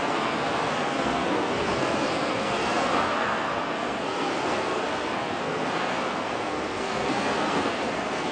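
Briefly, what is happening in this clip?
Water surging in a rock cave.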